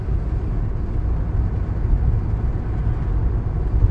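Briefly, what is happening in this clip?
A car driving along, heard from inside the cabin: a steady low rumble of tyres and engine.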